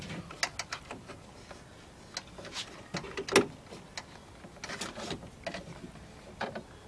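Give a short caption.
Plastic interior door handle housing of a 1999 Chevy Tahoe clicking and knocking against the door's metal inner panel as it is worked into its mounting slots.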